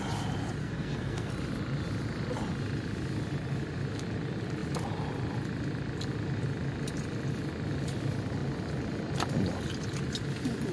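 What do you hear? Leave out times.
Steady low hum of an idling car, with scattered small clicks and crackles on top.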